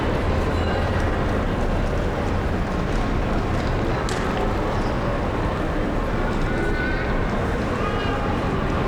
The Squaire, Frankfurt (Main) Flughafen - airport train station, hall ambience
place revisited
(Sony PCM D50, Primo EM172)